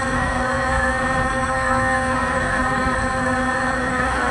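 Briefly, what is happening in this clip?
Walkera Scout X4 quadcopter's electric motors and propellers whining steadily in flight, heard from its onboard camera: several steady tones that waver a little in pitch, over a low rumble.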